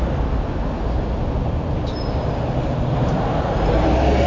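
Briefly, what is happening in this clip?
City street traffic: cars and other motor vehicles running past on the road.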